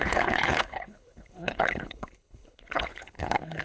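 Water sloshing and gurgling around an action camera held just under the surface, heard muffled through the water and housing. There is a loud churning rush in the first second, then shorter bubbling gurgles.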